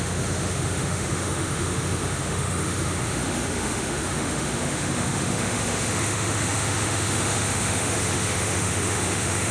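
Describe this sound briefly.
200 kW Cummins natural-gas generator set running steadily, a loud, even low hum.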